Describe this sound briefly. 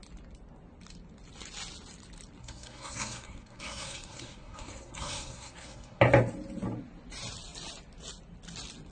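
Clear plastic packaging bags crinkling and rustling in repeated short bursts as plastic bicycle saddles are picked up and handled.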